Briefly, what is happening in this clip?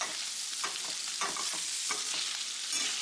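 Bacon and crumbled pan sausage sizzling in their own grease in a stainless steel skillet, with a steady frying hiss. A metal spoon stirs and breaks up the meat, scraping and clicking against the pan many times.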